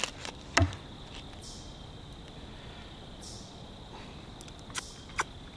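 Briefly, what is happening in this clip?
Crickets trilling steadily, with knife and sausage clicks and taps on a wooden cutting board as a sausage is sliced.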